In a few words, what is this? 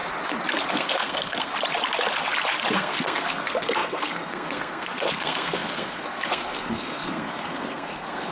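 fish splashing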